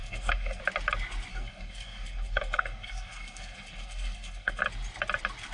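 Fishing reel clicking in several short bursts of rapid clicks as a hooked fish is reeled in.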